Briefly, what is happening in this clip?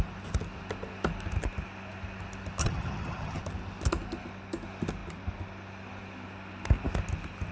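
Typing on a computer keyboard, keystrokes coming in short irregular runs, over a faint steady low hum.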